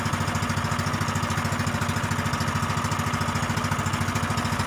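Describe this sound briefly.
Fishing boat's engine running steadily at an even speed, with a fast, even chugging, as the boat travels under way.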